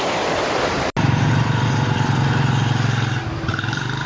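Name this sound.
stream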